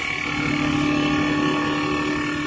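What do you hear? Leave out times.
Automatic CNC wood lathe running as its spinning brush wheel polishes a turned wooden spindle.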